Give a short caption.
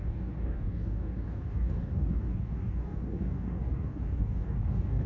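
Steady low rumble of road and engine noise heard inside a car's cabin while it is driven along a highway.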